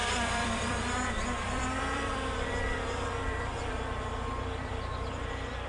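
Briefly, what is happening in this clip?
Hubsan Zino quadcopter's propellers buzzing with a whine of several steady tones as it flies backward and climbs away, gradually growing fainter. Wind rumbles on the microphone underneath.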